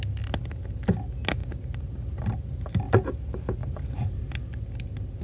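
Plastic parts of a Transformers action figure clicking irregularly as they are pushed in and folded during transformation, over a steady low hum.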